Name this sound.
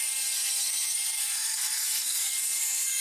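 angle grinder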